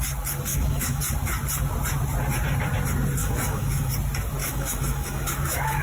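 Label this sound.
paintbrush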